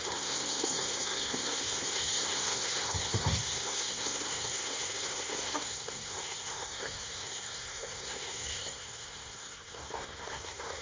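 Yogurt-and-onion paste sizzling in hot oil and fried spice masala in a pan as it goes in: a steady hiss that slowly dies down. There is a brief low knock about two and a half seconds in.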